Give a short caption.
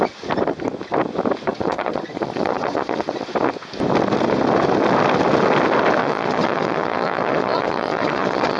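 Wind blowing over the microphone and water rushing along the hulls of a sailing catamaran under way.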